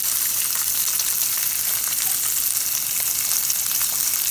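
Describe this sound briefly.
A brown trout fillet frying in a nonstick pan: a steady sizzle with many fine crackles.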